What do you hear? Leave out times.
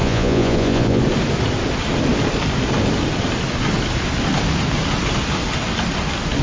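Steady rain falling on leaves and a wet road.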